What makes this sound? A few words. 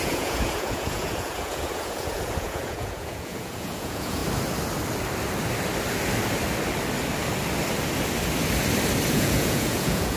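sea waves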